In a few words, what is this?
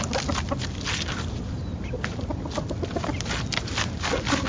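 chicken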